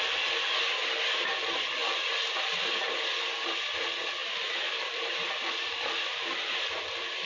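Chana dal frying with a steady sizzle in a pressure cooker while a wooden spatula stirs and scrapes it: the dal is being roasted (bhuna) with its spices.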